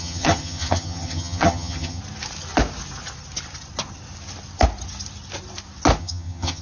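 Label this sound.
jumping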